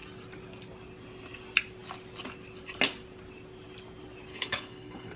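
Eating sounds at a table: a few short, scattered clicks and smacks of chewing and of food and cutlery against plates, the loudest about two and a half seconds in, over a faint steady hum.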